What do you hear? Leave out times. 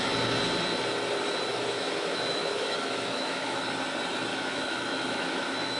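Steady drone of 40 hp Tech Top electric motors on variable-frequency drives, driving Aurora centrifugal slide pumps at full speed, with a steady high whine over it. Water churns turbulently in the concrete surge pit around the pump suction pipes.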